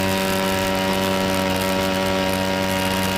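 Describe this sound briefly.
Model aircraft engine of a Sig Kadet Senior running steadily at a constant throttle in flight, heard close up from on board the airframe. Its pitch and level stay even throughout.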